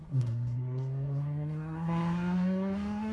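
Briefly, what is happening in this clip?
Turbocharged Honda Civic engine at full throttle, heard from inside the car. Its pitch climbs through each gear and drops at each upshift several times.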